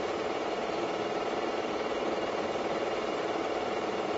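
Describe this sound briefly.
Super 8 film projector running: a steady mechanical whir with a constant hum of several even tones.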